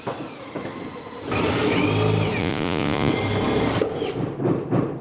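DeWalt cordless drill boring through a wooden wall stud: the motor starts about one and a half seconds in and runs for about two and a half seconds, its pitch rising and then dropping as the bit bites into the wood, before it stops.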